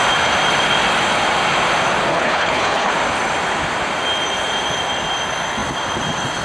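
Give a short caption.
Boeing 747-400 airliner's four turbofan engines on final approach, a loud, steady jet noise.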